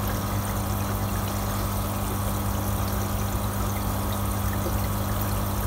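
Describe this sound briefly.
Steady trickling and splashing of circulating water in an indoor fish-pond tank, over a low, steady hum.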